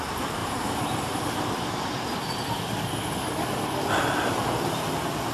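Steady street traffic noise: motor vehicles running and passing close by, with a brief higher-pitched squeal about four seconds in.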